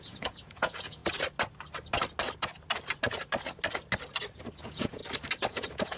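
Loose rubble and grit being scraped and knocked away from the base of an old brick wall: quick, irregular clicks and scrapes, several a second, starting about half a second in.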